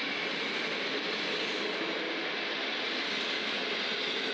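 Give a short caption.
PKP Intercity passenger coaches passing close by at speed: a steady, loud rush of steel wheels on rail and moving air.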